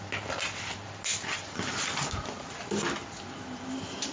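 Packaging being handled and cut to free a plastic toy sword. There are scattered sharp snips and clicks, about half a dozen, with plastic and cardboard rustling between them.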